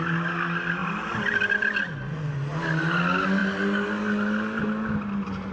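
Peugeot 205 rally car's engine held at high revs with its tyres squealing on the paving as it slides. The revs and the squeal drop briefly about two seconds in, then pick up again.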